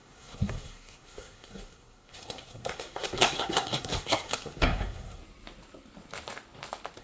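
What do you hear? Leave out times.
Cats playing with a cardboard box: scattered scratching and rustling of the cardboard.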